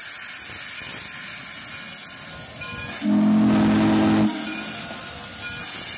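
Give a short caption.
Steam whistle of Frisco 1630, a 2-10-0 Decapod steam locomotive, blown as two long blasts, one short and one long, the grade-crossing signal pattern. Under it runs a loud steady hiss of steam venting from the open cylinder cocks.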